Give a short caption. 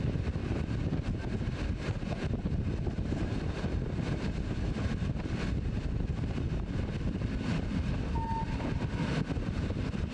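Historic electric passenger train running along the line: a steady, loud running noise from the train in motion.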